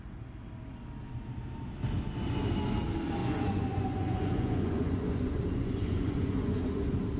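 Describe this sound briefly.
Newag Impuls 31WE electric multiple unit running in along the platform and slowing: a growing rumble of wheels and cars, with several whining tones from the electric traction drive falling in pitch as the train decelerates.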